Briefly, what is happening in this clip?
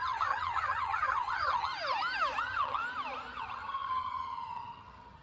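Fire engine sirens.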